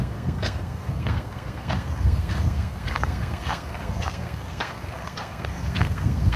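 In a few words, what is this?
footsteps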